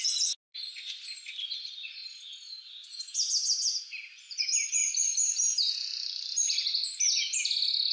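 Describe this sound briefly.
Chorus of small frogs and birds calling: rapid high trills and chirps that swell and fade in waves.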